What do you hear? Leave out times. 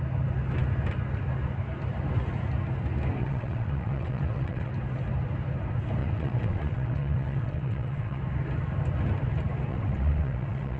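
Steady engine and tyre noise of a road vehicle driving at highway speed, with a low steady hum under it.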